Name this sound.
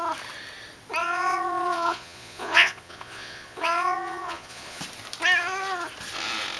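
cat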